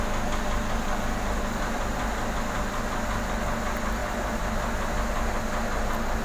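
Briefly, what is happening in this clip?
Aquarium air pump and sponge filter running: a steady low hum under an even hiss of water and bubbles.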